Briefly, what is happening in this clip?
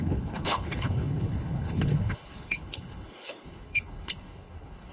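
Scattered clicks and knocks from hands working around the open doors of a Volkswagen Touareg: the doors, rubber seals and trim being touched and moved, with low handling rumble in between.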